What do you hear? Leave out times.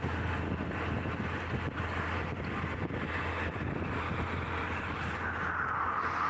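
Steady engine and road noise heard from inside a moving auto-rickshaw, its small engine running at a constant pace under the rumble of tyres and passing traffic.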